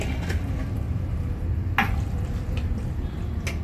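A steel ladle stirs thick chicken curry in a brass pot with a wet squelch, and a few sharp clinks of metal on metal. The loudest clink comes about two seconds in.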